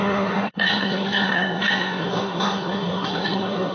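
Steel parts clinking and tapping against each other: a few short metallic pings close together soon after a brief break in the sound, then scattered clicks. A steady low machine hum runs underneath.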